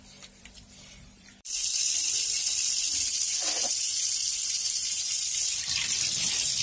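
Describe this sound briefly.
A kitchen tap pours into a steel bowl of rice being washed.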